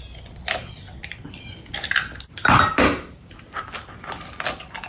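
Egg cracked against the rim of a glass Pyrex measuring cup: two loud knocks about a third of a second apart near the middle, with smaller clicks of shell being handled and pulled apart.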